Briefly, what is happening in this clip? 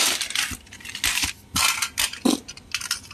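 Small toy cars and trucks being dropped one after another into a plastic basket, clattering and clinking onto the pile of toys already in it.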